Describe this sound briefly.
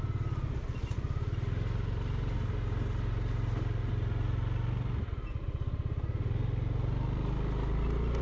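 Yamaha Aerox 155 scooter's single-cylinder engine running under way at low road speed, under a heavy, steady low rumble.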